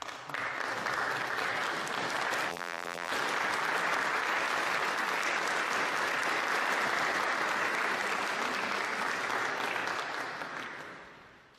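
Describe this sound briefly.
Audience applauding.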